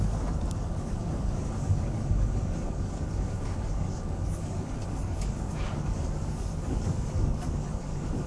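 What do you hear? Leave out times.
Moscow monorail car running along its track, a steady low rumble of the moving rubber-tyred train heard from inside the car.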